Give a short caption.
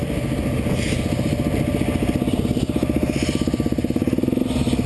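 Suzuki DR-Z400 single-cylinder four-stroke engine running while the bike rides along.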